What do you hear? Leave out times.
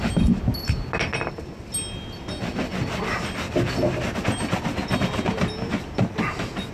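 Wooden-backed shoe brush rubbed rapidly back and forth over a leather boot, buffing the polish to a shine.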